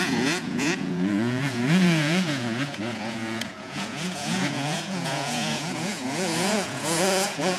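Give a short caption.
Several motocross dirt bikes riding the track, their engines revving up and down through throttle blips and gear changes, overlapping one another.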